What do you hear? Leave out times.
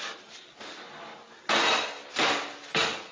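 Steel drywall knife scraping setting-type joint compound (hot mud) onto the paper tape of an inside corner and off a hawk.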